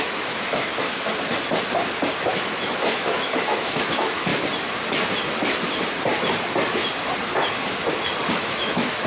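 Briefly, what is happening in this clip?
Wheels of ICF passenger coaches clacking over rail joints, heard from on board a moving express train.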